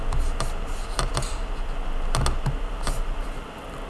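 Irregular soft clicks and taps of a computer keyboard and mouse, about eight in four seconds, over a low steady hum.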